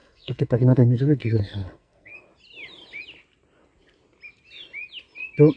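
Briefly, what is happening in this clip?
Small birds chirping in several quick runs of short high notes.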